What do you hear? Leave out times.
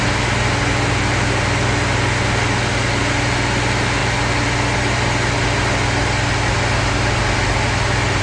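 Steady hiss of white and pink noise over a low, constant hum.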